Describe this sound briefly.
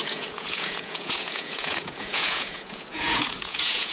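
Dry crinkling and crackling from movement and handling at a beehive, with many small irregular clicks.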